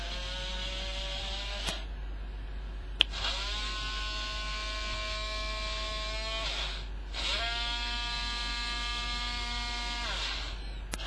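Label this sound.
robot arm motor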